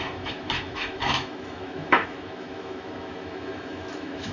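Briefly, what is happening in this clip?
Hands handling an air rifle and small parts on a wooden workbench: a few soft taps and rubs.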